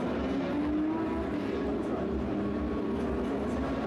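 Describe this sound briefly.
Several race car engines running out on the circuit, their notes rising and falling as they accelerate and lift, over a steady low rumble.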